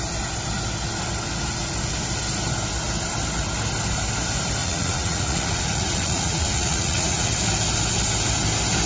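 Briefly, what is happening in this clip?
Claas Lexion combine harvesters running while harvesting.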